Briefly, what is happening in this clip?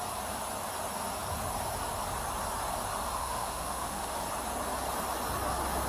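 Steady roadside background noise at night: an even hum and hiss with no distinct events.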